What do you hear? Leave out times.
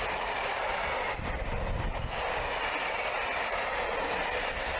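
Freight train passing close by, a Colas Rail Class 66 diesel locomotive with empty timber wagons: a loud, steady rumble of wheels running on the rails as the wagons roll past.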